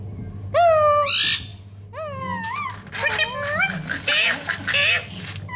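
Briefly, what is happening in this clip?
Rose-ringed parakeet (Indian ringneck) calling.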